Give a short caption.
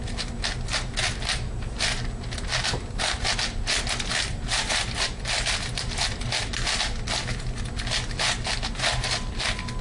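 ShengShou 8x8x8 puzzle cube being turned fast by hand during a speedsolve: a rapid, irregular clatter of plastic layers clicking, with a few brief pauses.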